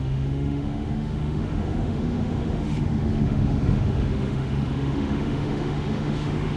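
Road vehicle driving along, heard from inside: a steady engine drone over road noise, the engine note shifting a little as it goes.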